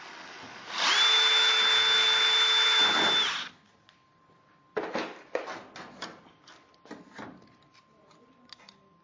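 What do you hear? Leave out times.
Power drill boring a hole through thin aluminium wing skin and stiffener.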